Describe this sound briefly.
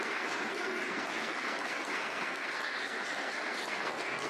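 Long, steady audience applause.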